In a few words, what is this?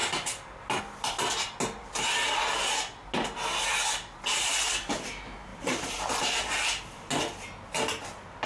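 scraping tool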